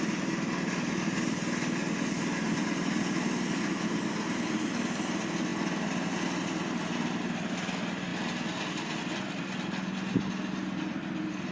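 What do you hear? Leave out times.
An engine running steadily at idle: a constant, even hum that gradually gets quieter.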